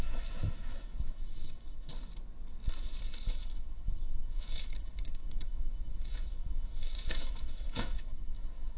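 Paper envelope being torn open and a letter pulled out and handled: several sharp bursts of paper tearing and rustling over a steady low hum.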